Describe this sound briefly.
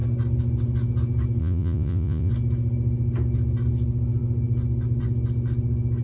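Yates safety razor with an H plate cutting through lathered beard stubble: rapid, short, faint scratchy strokes of the blade, over a low steady hum.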